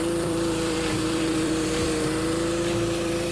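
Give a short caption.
Simpson PS4240H gas pressure washer's Honda GX390 engine running steadily under load, with the hiss of water jetting from a surface cleaner being swept over concrete.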